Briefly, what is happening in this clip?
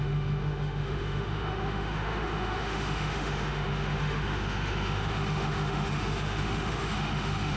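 Combine harvester's diesel engine running steadily under load while it cuts and threshes rice, a constant low hum under a rattling mechanical noise.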